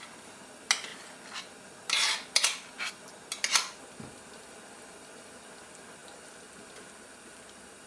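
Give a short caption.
Cooking in a pot of curry: chunks of potato and diced tomato drop into the liquid, and a wooden spatula knocks and scrapes against the pot in scattered clacks.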